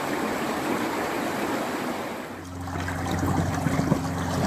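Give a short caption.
Shallow creek water trickling and running between snow and ice, a steady rushing.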